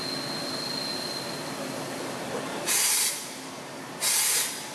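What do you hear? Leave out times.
Mori Seiki MV-45 vertical machining center running with a steady high whine over machine hum.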